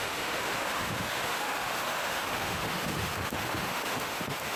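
Hail and snow pellets falling onto asphalt: a steady hiss dotted with many small ticks, with one sharper tick about four seconds in.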